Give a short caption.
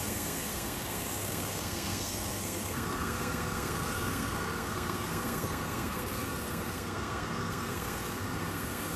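Shoe-repair finishing machine's abrasive sanding belt running steadily with a motor hum, while cork from a Birkenstock footbed is sanded against it, giving a continuous rubbing hiss. The tone of the sanding shifts several times as the sandal is moved on the belt.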